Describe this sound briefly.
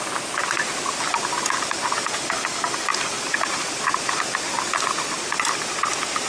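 Edamame pods tossed and stirred by hand in a small metal camping pan.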